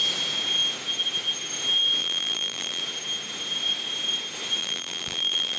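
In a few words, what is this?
high tone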